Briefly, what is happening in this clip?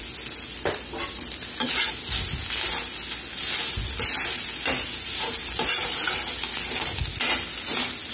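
Seasoned ground pork frying over high heat in a stainless steel skillet, a steady sizzle.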